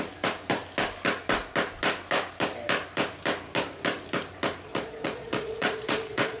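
Paddle ball being played: the rubber ball on its elastic string strikes the paddle in an unbroken run of quick, even hits, about four a second.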